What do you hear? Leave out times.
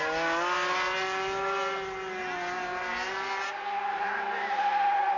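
Drifting BMW cars' engines revving high and falling back again and again, over the steady hiss and squeal of spinning, sliding tyres.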